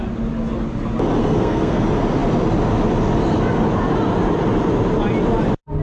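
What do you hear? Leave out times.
New York City subway train running through the station.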